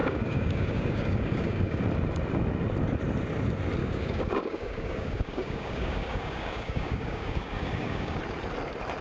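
Wind buffeting the microphone while riding a home-built electric mini ATV (a 24-volt DC motor fed 48 volts), with the machine's running noise underneath. There is a click about four and a half seconds in, after which the low rumble eases a little.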